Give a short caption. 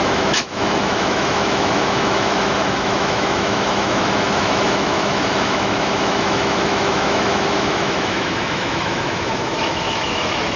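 Fire truck engine running steadily under a haze of noise.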